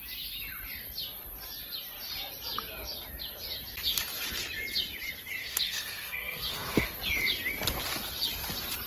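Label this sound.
outdoor ambience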